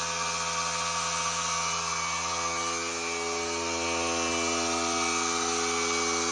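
A steady machine hum: a motor running with a pitched drone made of several tones plus a rushing noise above it. It gets slightly louder about three and a half seconds in.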